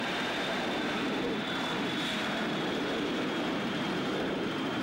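Boeing 707-320C's four Pratt & Whitney JT3D turbofan engines at takeoff power during the takeoff roll and liftoff: loud and steady, with a high whine over the rush of jet noise.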